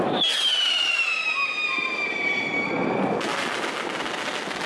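Whistling firework: a shrill whistle with a slowly falling pitch for about three seconds, then breaking into a dense crackle.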